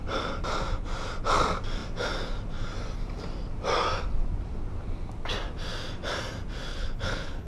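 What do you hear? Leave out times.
A man breathing hard in rapid, short gasps through an open mouth.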